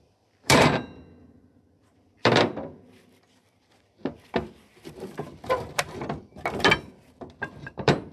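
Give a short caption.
Cordless angle grinder with a cut-off wheel cutting through a steel hitch bar, its pitch sagging slightly under load.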